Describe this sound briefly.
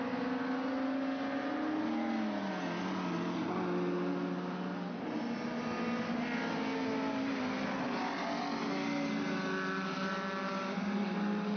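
Small 1300 cc touring-car engines (Lada, Samara and Zastava racers) running hard past on a wet track, several at once, their notes rising and falling as the drivers shift gears and lift off.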